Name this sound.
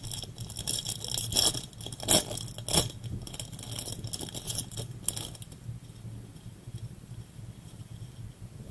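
foil wrapper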